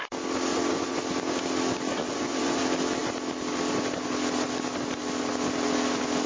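Boat's outboard motor running steadily as the boat travels across the water, a steady hum under wind and water noise, after a brief dropout near the start.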